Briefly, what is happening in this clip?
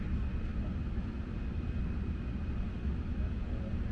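Furnace air handler blower running steadily on high speed, a constant low rush of air through the return and filter slot with a thin steady high tone over it. It is moving about 1500 CFM against very high static pressure.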